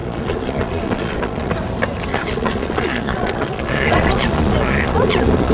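Lakeside park ambience: faint distant voices with short waterbird calls and clicks, getting busier about four seconds in.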